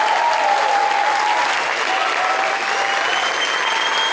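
Theatre audience applauding and cheering after a dance number: dense clapping with long, high held shouts of cheering over it.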